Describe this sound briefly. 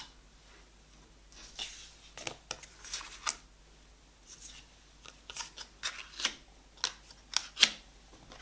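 Hands handling a cardboard album box set and its paper contents: rustling, sliding and many sharp taps and clicks of card and paper.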